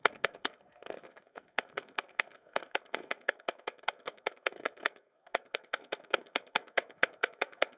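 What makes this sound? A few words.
paintball marker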